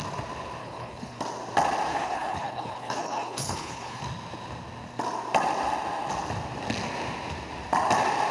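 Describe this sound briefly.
Racquetball rally.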